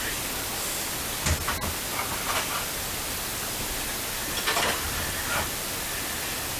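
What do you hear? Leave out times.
Afterlight Box ghost-box software output.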